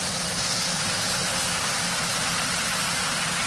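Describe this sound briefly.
John Deere S660 combine harvesting corn alongside a John Deere 9410R tractor pulling a grain cart: steady, loud running of engines and harvesting machinery.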